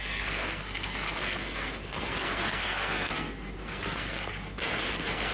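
Lightweight nylon packable daypack rustling as it is handled and lifted, the fabric and straps shifting on and off.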